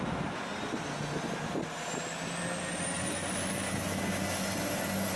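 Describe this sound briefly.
Arriva Trains Wales Class 175 diesel multiple unit passing along the platform.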